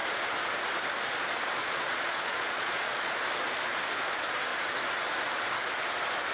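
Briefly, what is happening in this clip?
Heavy rain pouring down steadily: a dense, even hiss of countless drops striking wet ground, unchanging throughout.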